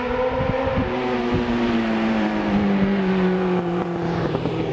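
Sport motorcycle engine running at high revs as the bike rides by, its note drifting slowly down in pitch, with a few faint clicks.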